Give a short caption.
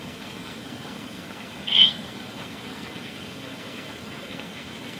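Young great horned owl giving short, high-pitched begging screeches, eight in all.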